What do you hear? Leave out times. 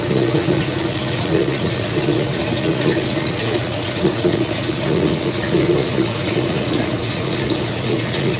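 Reef aquarium's water circulation: steady running, splashing water over a low steady hum, typical of the tank's pump.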